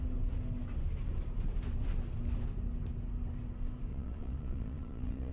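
Inside a moving bus: a steady low rumble of engine and road noise under a constant hum, with a few light rattles about one and a half seconds in.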